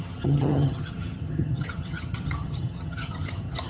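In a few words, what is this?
stirring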